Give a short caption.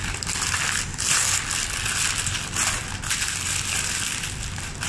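Sheets of white wrapping paper crinkling and rustling as they are handled, folded and gathered around a flower bouquet.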